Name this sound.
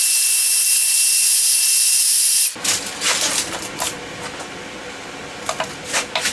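heat gun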